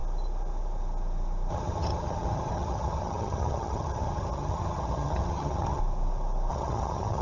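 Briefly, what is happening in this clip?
Red diamondback rattlesnake rattling its tail in a steady, unbroken buzz: a defensive warning from a coiled snake at close range.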